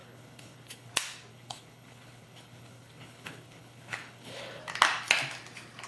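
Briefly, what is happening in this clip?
Plastic packaging being opened around a new wireless card.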